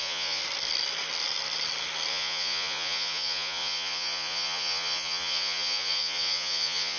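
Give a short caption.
Angle grinder running at speed, its disc grinding into a cast steel locomotive driving-wheel spoke to expose carbon pockets in the metal. It runs steadily and loud.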